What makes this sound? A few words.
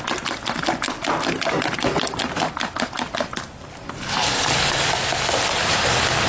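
stirring and frying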